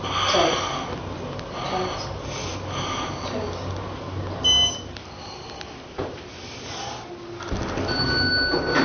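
Inside a 1976 Otis Series 5 hydraulic elevator car: a short high beep about halfway through, then a few seconds from the end a steady low hum with a faint high whine starts as the elevator runs.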